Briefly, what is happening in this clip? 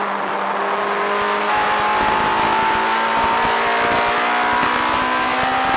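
Peugeot 106 GTi's 1.6-litre 16-valve four-cylinder on Jenvey individual throttle bodies, heard from inside the cabin, running hard on track.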